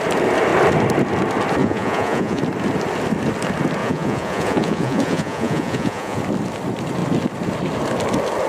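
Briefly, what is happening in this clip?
Airbus A340-600's four Rolls-Royce Trent 556 turbofans rumbling as the airliner climbs away.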